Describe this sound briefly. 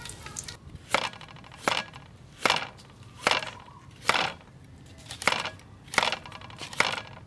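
A kitchen knife slicing a carrot into rounds on a wooden chopping board.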